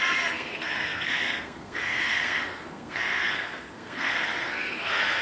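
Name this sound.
corvid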